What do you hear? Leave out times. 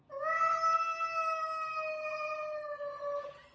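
Cat yowling in three long, drawn-out calls, the first wavering in pitch, the last with a low growl beneath it: angry threat yowls at another cat.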